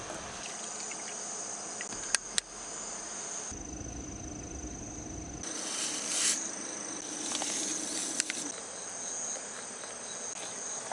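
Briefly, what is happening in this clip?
Insects chirping steadily in the grass, a high continuous trilling.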